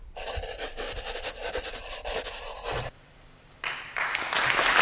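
Graphite pencil scratching across paper in quick shading strokes. It stops about two and a half seconds in, and after a short gap applause swells up and grows loud.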